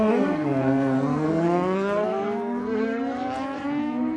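Drag-racing motorcycle engines revving. One engine's pitch dips about a second in, then climbs steadily for about three seconds.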